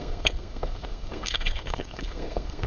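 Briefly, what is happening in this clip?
A person chewing and biting soft food close to the microphone, with many small mouth clicks throughout.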